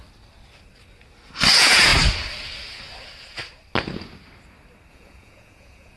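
Big Diwali sky rocket taking off: a faint sputter of the burning fuse, then a sudden loud whoosh at launch, nearly one and a half seconds in, that fades as it climbs, and a sharp bang as it bursts about three and a half seconds in.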